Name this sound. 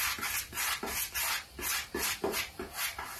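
paintbrush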